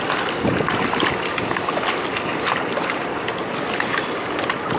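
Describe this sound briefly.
Small waves lapping and splashing against harbour quay steps.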